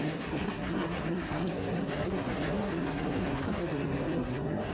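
Narrow-gauge steam train under way, heard from aboard: a steady clatter of the cars' wheels on the rails over the noise of the working steam locomotive.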